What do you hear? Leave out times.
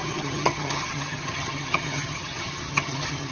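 Sayote strips and shrimp sizzling in a nonstick pan as they are stirred, with three sharp clicks of the spatula against the pan.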